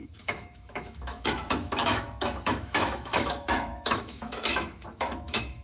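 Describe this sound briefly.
Rear BMR lowering coil spring being worked out of its spring pocket on the axle of a Buick Grand National, with the shock still mounted.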